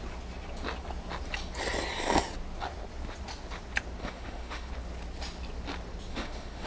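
Close-miked eating of ramen noodles: wet chewing with many small mouth clicks, and a louder slurp about one and a half seconds in.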